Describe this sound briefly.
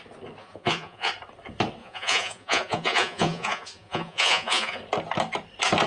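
Irregular plastic clicks, taps and rattles as a child handles a toy backhoe loader's plastic parts and screws its wheels on with a plastic toy screwdriver and bolts.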